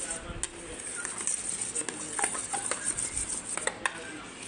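A utensil stirring green-tinted whipped-cream frosting in a bowl, with irregular clinks and scrapes against the bowl as the food colouring is mixed in.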